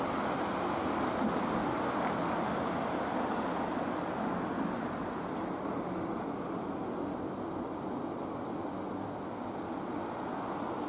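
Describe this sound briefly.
Road traffic on a city street, a steady wash of car and tyre noise.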